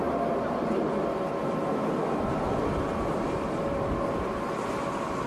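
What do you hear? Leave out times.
Boeing 747-8's four GEnx-2B turbofans at takeoff thrust as the jet rolls down the runway and lifts off.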